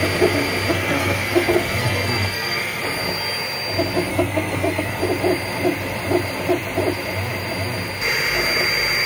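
3D printer at work, its stepper motors giving runs of short pitched tones as the print head moves, over a steady low hum and a faint high whine from the machine.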